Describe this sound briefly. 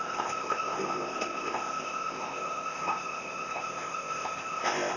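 Pocket tissue automatic packing machinery running.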